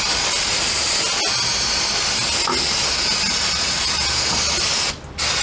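Aerosol spray can releasing a steady hissing jet onto a truck's rear drum brake backing plate and wheel cylinder. The spray stops briefly about four and a half seconds in, then starts again. A single short tap sounds about two and a half seconds in.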